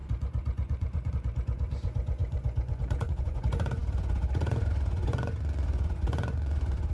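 Royal Enfield Classic 500's fuel-injected single-cylinder 500 cc engine idling with an even, pulsing thump, then revved with the throttle from about three and a half seconds in, running louder in repeated surges.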